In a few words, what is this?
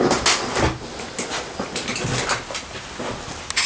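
footsteps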